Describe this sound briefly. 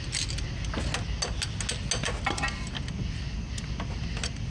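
Metal clicks and clinks from a hand ratchet with socket and extension being fitted together and put to work tightening a motor mount bolt.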